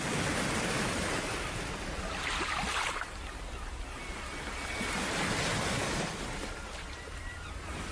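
Ocean surf washing in, with wind on the microphone, the noise swelling and fading every few seconds.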